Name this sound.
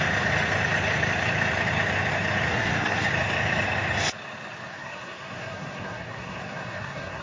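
diesel railcar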